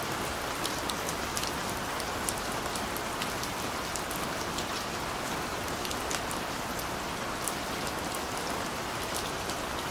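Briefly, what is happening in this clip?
Pouring rain: an even hiss with scattered sharp taps of single drops.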